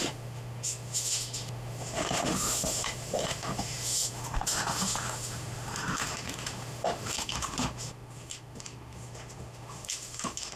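Hands handling and setting down small plastic toy accessories, toy hair dryers and a plastic toy makeup palette case, with irregular light clacks, taps and rustling, loudest about two seconds in. A faint steady low hum runs underneath.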